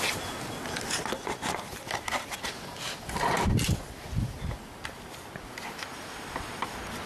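Gloved hands handling a rubber serpentine belt among engine-bay parts: a run of small clicks and knocks, a louder scuffing noise near the middle, then only a few faint ticks.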